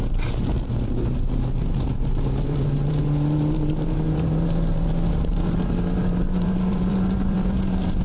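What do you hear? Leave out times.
Ford Puma heard from inside the cabin while driving on a wet road: the engine's steady drone rises and falls in pitch with speed and gear changes, over a constant hiss of tyres and rain.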